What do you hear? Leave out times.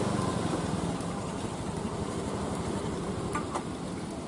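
Honda motor scooter's engine running under road and wind noise as it is ridden, giving way to steady street traffic of motorcycles and other vehicles idling and passing.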